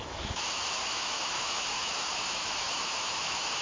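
Steady, even hiss with no distinct events, after a brief low rumble in the first half-second.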